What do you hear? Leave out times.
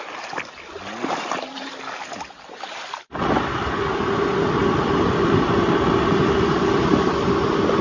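Shallow river water rushing steadily over stones.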